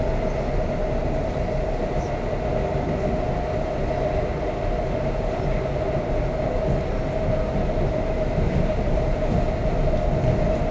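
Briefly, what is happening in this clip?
Inside a passenger car of an ED4M electric multiple unit running at speed: a steady low rumble from the wheels and running gear, with a steady mid-pitched whine over it.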